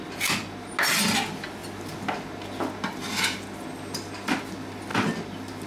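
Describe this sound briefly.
Kitchen knife cutting red bell pepper on a wooden cutting board.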